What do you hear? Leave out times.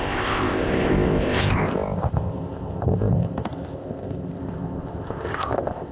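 Ocean surf and wind rushing over the microphone as a kayak is paddled out through breaking waves, with water sloshing against the hull and paddle strokes splashing.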